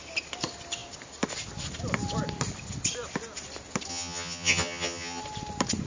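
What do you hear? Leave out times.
A basketball being dribbled and bounced on an outdoor hard court, a string of irregular sharp thuds, with players' voices calling out in short bursts.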